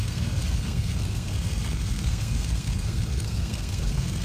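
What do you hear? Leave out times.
A car driving on a wet road, heard from inside the cabin: a steady low rumble of road and tyre noise.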